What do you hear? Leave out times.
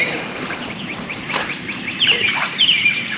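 Songbirds singing and chirping, in many short repeated calls, over a faint outdoor hum.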